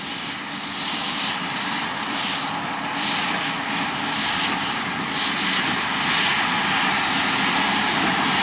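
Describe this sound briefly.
A John Deere 6250R tractor's six-cylinder diesel engine runs under load, pulling a Case IH LB436 HD large square baler working through straw, with a steady mechanical whine.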